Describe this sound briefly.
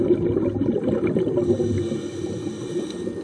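Water heard from under the surface: a steady bubbling, gurgling rush with scattered small clicks.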